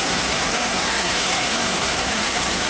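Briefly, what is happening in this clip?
John Deere 60 tractor's two-cylinder engine running steadily, with a low, even firing beat.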